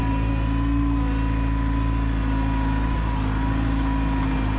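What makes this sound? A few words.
skid steer engine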